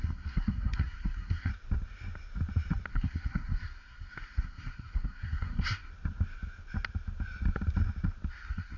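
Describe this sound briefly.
Wind buffeting the microphone of a handlebar-mounted action camera on a moving bicycle: an uneven low rumble that rises and falls constantly, with a few sharp clicks.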